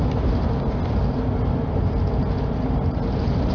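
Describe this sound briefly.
Kanto Railway city bus heard from inside the passenger cabin as it drives: engine and road rumble with a steady hum.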